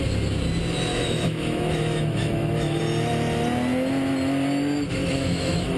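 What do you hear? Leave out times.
Ginetta G50 race car's 3.5-litre Ford V6, heard from onboard at racing speed. The engine note repeatedly climbs under throttle and drops sharply at each gear change, over steady road and wind noise.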